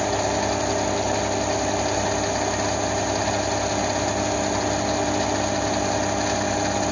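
3 HP DC series motor running steadily under load, at about 676 rpm: a continuous hum with a few steady whining tones over it.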